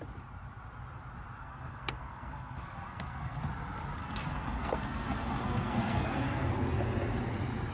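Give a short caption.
Yellow NM electrical cable being pulled and its plastic sheath peeled off by hand, with small clicks and crinkling.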